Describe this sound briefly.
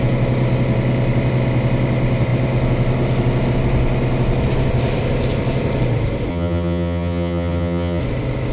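Mercedes-Benz O530 Citaro C2 city bus heard from inside the passenger cabin while under way, with its engine and drivetrain running steadily.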